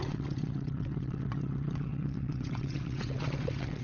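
A boat's outboard motor runs steadily at low speed, with water splashing and trickling close by.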